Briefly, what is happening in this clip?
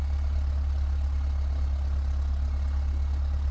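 Cessna 152's four-cylinder Lycoming O-235 engine and propeller idling steadily just after start-up, heard from inside the cabin as a loud low drone.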